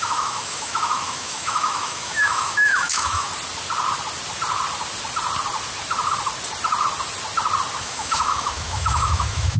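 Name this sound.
bird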